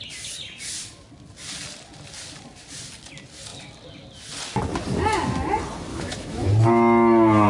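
A cow moos once, a long low call of a little over a second, near the end. Before it come a few swishes of a grass broom sweeping a dirt yard.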